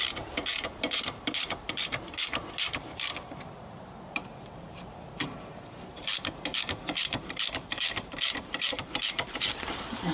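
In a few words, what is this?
ratchet wrench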